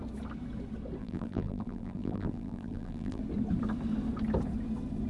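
Boat motor running with a steady low hum, with scattered small clicks of fishing tackle being handled.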